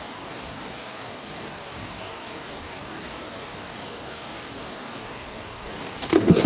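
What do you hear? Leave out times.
Steady hiss.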